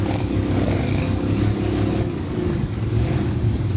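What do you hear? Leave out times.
Gator-Tail mud motor running with the boat under way.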